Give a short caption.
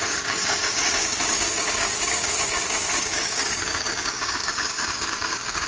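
Homemade air-pressure water gun, a plastic cold-drink bottle pumped full of air, shooting a fine jet of water through a narrow pen-tube nozzle with a steady, loud hiss.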